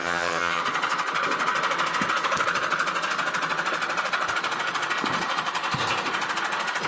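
Tractor diesel engine running hard with a fast, steady clatter as it hauls a trolley up a steep, muddy track.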